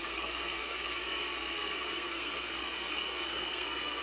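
Small electric mini chopper (food processor) running steadily with a high, even motor whine while it blends thick, gelled blueberry confit into a smooth purée.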